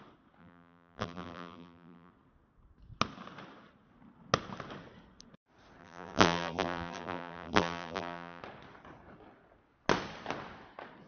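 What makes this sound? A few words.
fireworks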